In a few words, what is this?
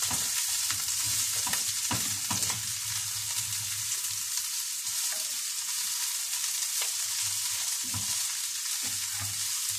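frying oil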